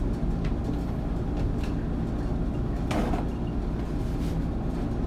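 Light knocks and clicks from handling things at a kitchen counter and sink, with one short scrape or rustle about three seconds in, over a steady low hum.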